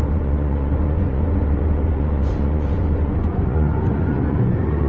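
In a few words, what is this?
bus engine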